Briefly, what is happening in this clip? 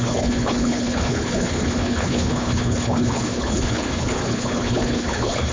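Water in a small tub pond churning and splashing steadily as strong circulation keeps marimo moss balls tumbling. A steady low hum runs underneath.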